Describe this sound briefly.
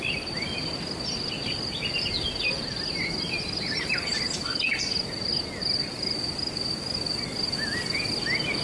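Insects, crickets by the sound, keep up an unbroken high-pitched trill. Birds chirp here and there over it.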